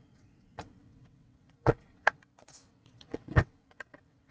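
A few light clicks and knocks from small cardboard packaging and a card being handled and set down on a table. The two loudest knocks come about one and a half seconds in and again about three seconds in.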